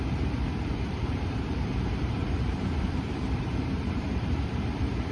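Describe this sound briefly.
Tesla Model 3's cabin HVAC blower running hard during the service-menu HVAC self-test, a steady rush of air from the dash vents during the test's hot-air stage.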